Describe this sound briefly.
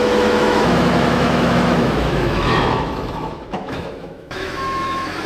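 Heavy diesel work machine running and moving, its engine note changing in steps.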